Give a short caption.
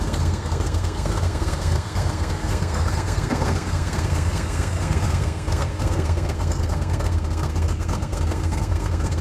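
Lifted 4x4 truck engines running at low idle-to-crawl speed, a steady deep rumble as the trucks creep through deep snow.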